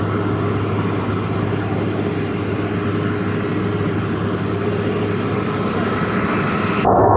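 Boeing 777 jet engines running steadily with a constant low hum while the airliner is on the ground. About six and a half seconds in, the sound jumps abruptly to the louder, fuller jet noise of the engines at climb power as the plane lifts away after takeoff.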